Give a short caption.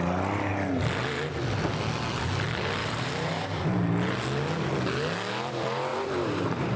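Several demolition derby cars' V8 engines running unmuffled through exhaust pipes up through the hoods, revving up and down over and over as the cars manoeuvre and charge.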